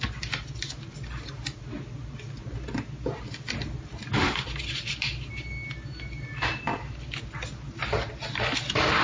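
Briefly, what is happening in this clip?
A pre-creased sheet of origami paper being folded and creased by hand: scattered crinkles and rustles.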